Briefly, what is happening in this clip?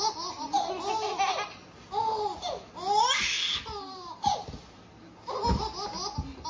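Young children laughing in short repeated bursts of giggles, a baby's laughter among them.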